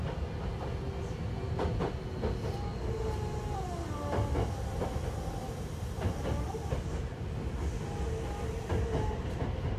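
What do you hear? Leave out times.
Onboard running sound of a Hankyu 1000 series electric train with Toshiba permanent-magnet synchronous traction motors.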